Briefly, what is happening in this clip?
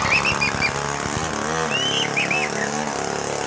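Small grass-cutter (brush-cutter) engine on a homemade bicycle-frame minibike, running steadily.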